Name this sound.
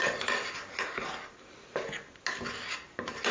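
fork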